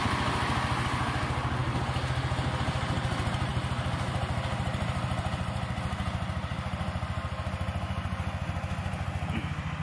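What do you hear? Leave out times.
Walk-behind power tiller's single-cylinder diesel engine running steadily under load while its rotary tiller works the soil.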